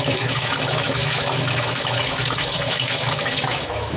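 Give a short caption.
Water pouring from the inlet of a Sanyo top-loading washing machine into its tub as it fills: a steady splashing with a low hum under it. The flow is a thin one because mains water pressure is low.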